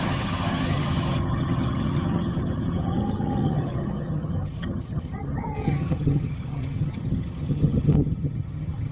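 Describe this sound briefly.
Single-engine light propeller plane's piston engine running steadily as the plane taxis away on grass. Its sound gradually fades.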